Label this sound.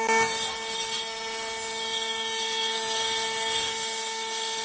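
table saw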